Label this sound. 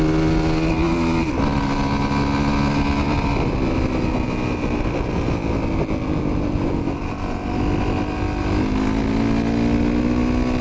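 motorcycle engine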